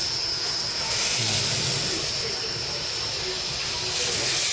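American alligator hissing as a defensive warning, with its loudest hiss coming in a burst near the end. A steady high-pitched drone runs underneath.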